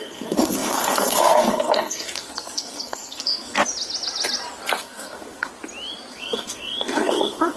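Small birds calling outdoors: a rapid high trill, then four short arching chirps about half a second apart. A brief rustling noise is louder about a second in.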